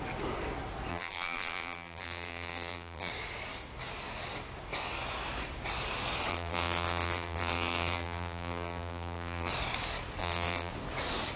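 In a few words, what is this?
spray paint can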